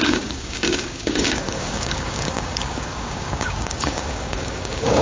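Metal spoon scraping and scooping noodles off a hot griddle pan into a stainless steel bowl, with scattered small clinks over faint sizzling. A brief louder muffled rustle comes near the end.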